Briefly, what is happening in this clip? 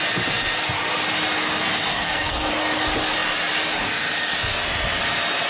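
A few knocks and rustles of a rubber floor mat being handled.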